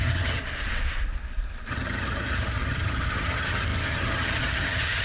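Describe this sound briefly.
ATV engine running under way on a dirt trail, rising and falling with the throttle and easing off briefly a few times, with a heavy wind rumble on the microphone.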